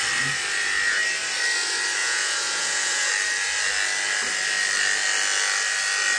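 Wahl KM2 corded dog clippers running steadily with a high hum while clipping a terrier's coat on the head and around the ears.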